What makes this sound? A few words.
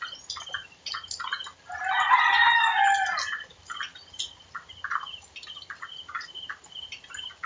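rooster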